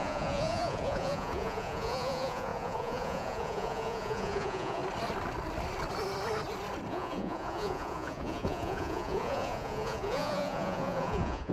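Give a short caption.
Electric dirt bike's motor whine, rising and falling in pitch as the rider speeds up and slows down, over a steady rush of wind and tyre noise.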